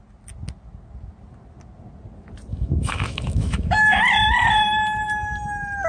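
A rooster crowing once: a long cock-a-doodle-doo that wavers at first, holds a steady note, then drops in pitch and stops. A rustling noise comes just before it.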